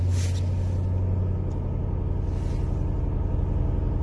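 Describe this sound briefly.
Jaguar F-Type SVR's stock supercharged 5.0-litre V8 idling steadily at about 1,000 rpm.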